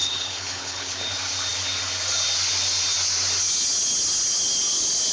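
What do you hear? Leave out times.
A panel saw running: its motor and spinning circular blade give a steady high whine over a low hum.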